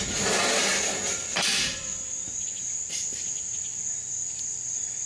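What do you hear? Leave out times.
Crickets chirping steadily while a horse trailer's stall divider is unlatched and swung across the stall.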